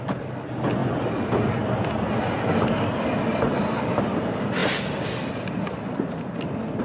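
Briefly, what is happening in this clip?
Replica Baldwin 2-4-2 tank steam locomotive running slowly past at close range.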